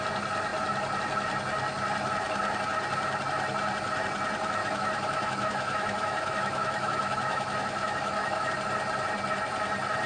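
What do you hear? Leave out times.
TOS FNK25A milling machine with its milling cutter running across an aluminium cylinder head, taking a finishing back cut at a slow 2 inches a minute without added depth: a steady machine whine with a strong high tone.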